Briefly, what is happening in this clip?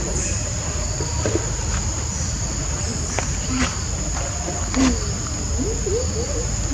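Steady, high-pitched chorus of insects shrilling without a break, with faint scattered clicks and a few short low chirps over it.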